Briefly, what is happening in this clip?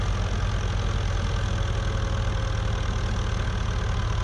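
Fiat tractor diesel engines running hard under heavy load while pulling a stuck, loaded trolley.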